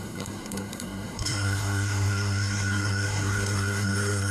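Small electric vacuum pump running steadily, pulling vacuum on a bagged infusion layup that still has leaks. A few light clicks of plastic being handled come in the first second, and about a second and a half in the hum becomes louder and fuller.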